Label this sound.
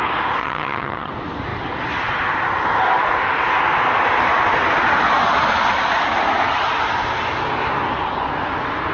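car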